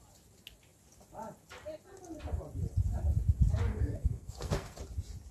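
Muscovy ducks making soft, low cooing calls over a low rumble, starting about one and a half seconds in and fading out near the end.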